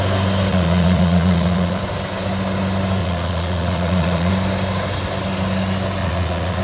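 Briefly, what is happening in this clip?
Kubota DC70 Plus combine harvester's diesel engine and machinery running steadily under load as it cuts lodged, flattened rice.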